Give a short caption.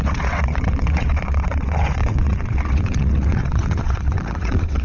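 Strong wind buffeting the microphone during travel over lake ice: a heavy, steady low rumble with scattered clicks and scrapes over it.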